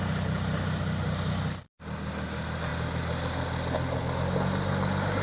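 Jeep Grand Cherokee CRD's V6 turbo-diesel engine running at low revs, a steady drone. The sound cuts out briefly about one and a half seconds in, then the drone carries on.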